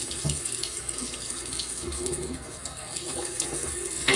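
Water running from a bathroom sink tap, a steady rush into the basin, with a louder splashy burst near the end.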